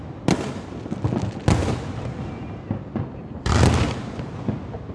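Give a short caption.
Fireworks and firecrackers going off.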